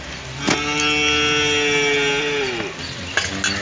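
A single long animal call, held steady for about two seconds and dropping in pitch at the end, with a sharp click just before it starts.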